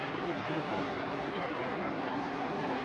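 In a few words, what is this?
processing machine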